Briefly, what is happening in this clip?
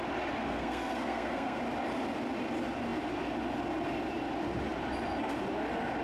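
MARTA rapid-transit rail car heard from inside the passenger cabin.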